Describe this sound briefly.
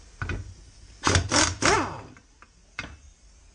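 Short bursts from a pneumatic impact wrench hammering at the flywheel nut of a Honda GX35 engine, with scattered clicks of metal parts between them.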